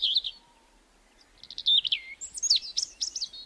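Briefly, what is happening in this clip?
Small garden songbirds singing.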